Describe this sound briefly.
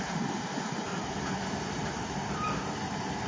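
Kobelco SK200 hydraulic excavator's diesel engine running steadily under working load, with high squeals from the machine's hydraulics and metal parts.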